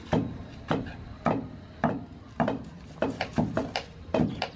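A wooden pestle pounding ginger, garlic and dried red chillies in a wooden mortar, with strong knocks about twice a second. Lighter knife chops on a wooden board fall between them.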